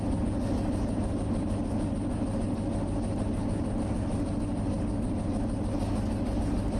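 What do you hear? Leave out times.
A loud, steady, low mechanical drone with a constant hum that does not change.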